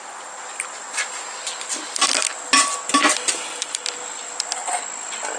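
Pieces of cabbage palm knocking against a stainless steel stock pot: a quick run of sharp clinks and knocks in the middle, some with a short metallic ring.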